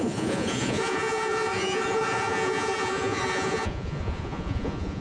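Train horn sounding one long blast of a little under three seconds, about a second in, as the train approaches. When it stops, a heavy low rumble carries on.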